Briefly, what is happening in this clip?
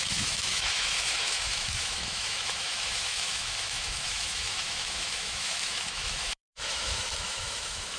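Fillet steak sizzling in a hot frying pan, a steady hiss with wind rumbling on the microphone underneath.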